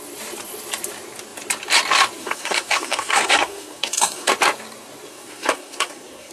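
Metal hand tools clinking and rattling in an irregular run of sharp clicks over a few seconds as a socket extension with a hex-key adapter is worked onto the transfer case plug.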